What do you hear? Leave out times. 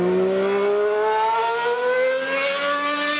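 Ferrari Formula One car's V12 engine at high revs, its pitch rising steadily as the car accelerates along the track.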